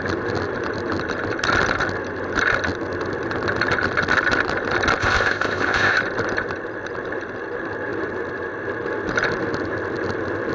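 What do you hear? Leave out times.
Steady rushing road and riding noise from a bicycle on a wet tarmac road, picked up by a handlebar camera, with scattered sharp knocks and rattles.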